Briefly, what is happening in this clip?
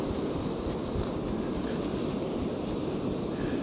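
Surf washing on a sandy beach with wind buffeting the microphone, a steady rush.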